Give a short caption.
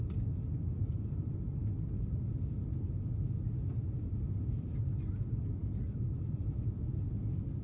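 Airbus A330-300 cabin noise heard from a window seat in flight: a steady, loud, low rumble of engines and airflow, with a few faint ticks.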